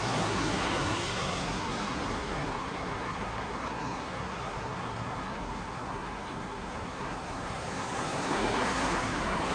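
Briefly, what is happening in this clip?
City street traffic.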